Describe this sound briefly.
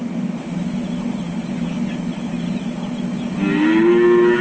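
Holstein calves mooing.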